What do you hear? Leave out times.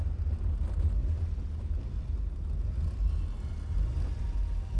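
Open-top 1965 Alfa Romeo Giulia Spider 1600's twin-cam four-cylinder engine pulling the car along the road, under a heavy low rumble of wind and road noise.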